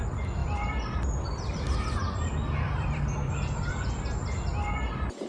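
Outdoor ambience of several songbirds chirping and singing in short, quick falling phrases over a steady low hum. The hum cuts out about four and a half seconds in, leaving quieter background with a few faint ticks.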